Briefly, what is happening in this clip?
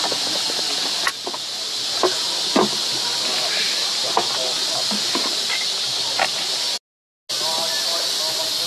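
Steady high-pitched hiss of a forest insect chorus.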